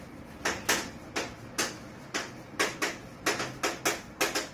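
Chalk writing on a blackboard: a quick, irregular run of sharp taps and short scratches as letters are stroked out.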